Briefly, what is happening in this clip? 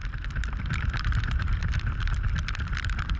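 Strong wind rushing over the skydiver's camera microphone during the descent through cloud: a loud, steady buffeting rumble with a hiss and dense crackling over it.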